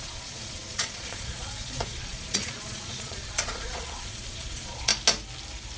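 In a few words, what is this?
frying pan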